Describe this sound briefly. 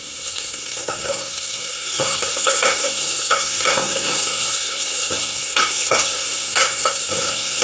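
Crushed garlic, onions and curry leaves sizzling in hot oil in a metal pot while a metal spoon stirs them, clinking and scraping against the pot.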